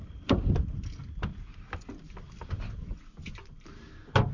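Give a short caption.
Keys jangling among a series of knocks, clatters and thumps as someone climbs into a truck cab and handles things there.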